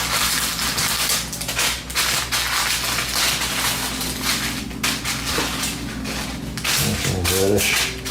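Small plastic zip-top bags of diamond painting drills rustling and crinkling in irregular bursts as they are picked up and shuffled around on a wooden tabletop.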